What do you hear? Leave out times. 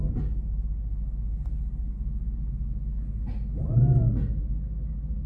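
Houseboat's engine running slowly with a steady low rumble, heard from inside the wheelhouse while the boat creeps forward.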